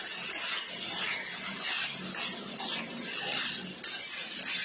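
Pork pieces sizzling in a non-stick wok as they are stirred with a spatula, with several sharp clicks and scrapes of the spatula against the pan.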